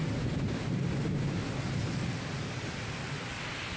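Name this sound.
thunderstorm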